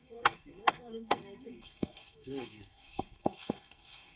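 A hammer drives nails into a wooden frame with four quick strikes, about 0.4 s apart. From about two seconds in, a straw broom sweeps a concrete yard in rhythmic swishes, about two strokes a second.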